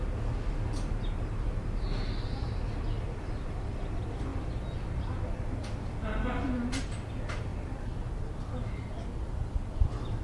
The group gets ready before our day ride